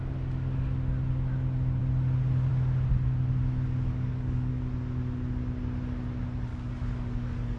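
Engine running with a steady low hum, swelling a little about two and a half seconds in and easing off again.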